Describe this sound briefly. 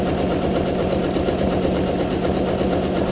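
Janome sewing machine running steadily as it stitches an automatic one-step buttonhole with the buttonhole foot.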